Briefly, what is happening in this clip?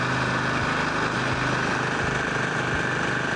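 Portable petrol generator engine running steadily under load.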